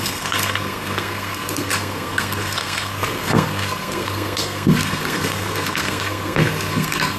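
Silicone spatula stirring and folding slime in a plastic bowl: faint, irregular clicks and ticks, the sharpest about three and a half, four and a half and six and a half seconds in, over a steady low hum.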